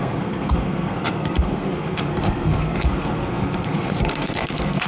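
Chrome trading cards handled by gloved hands: scattered light clicks and taps as cards are flipped and set down, getting busier near the end.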